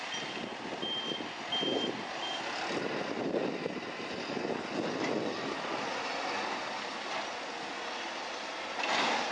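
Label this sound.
warning beeper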